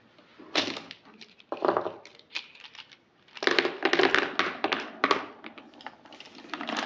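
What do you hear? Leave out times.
Plastic Maped felt-tip markers clicking and clattering against one another and the paper as a handful is scooped up and laid back down, in several spells of quick clicks and rattles.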